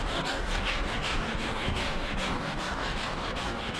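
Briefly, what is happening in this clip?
Blackboard being wiped clean with an eraser: chalk scrubbed off the board in quick, continuous back-and-forth strokes.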